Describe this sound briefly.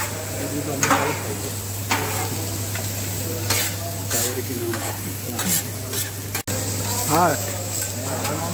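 Chicken pieces and fried rice sizzling on a flat steel teppanyaki griddle, with a steady hiss. Metal spatulas scrape and clack against the hotplate again and again as the food is stirred and turned. A steady low hum runs underneath.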